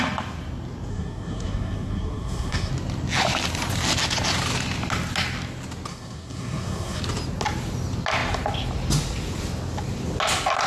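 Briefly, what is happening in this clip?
Skate T-tool socket clinking and scraping on a skateboard truck's kingpin nut as it is fitted and turned to loosen the truck.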